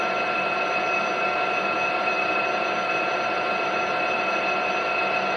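Metal lathe running steadily, its motor and gearing giving a whine of several steady tones over a hiss, while it takes a light dry finishing cut.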